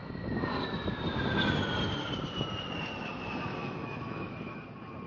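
A-10 Warthog jet flying past low, its twin General Electric TF34 turbofans giving a whine over a jet rush. The whine falls steadily in pitch as the aircraft passes and moves away; it is loudest about one and a half seconds in, then fades.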